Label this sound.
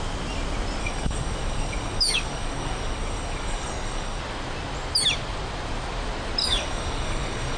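songbird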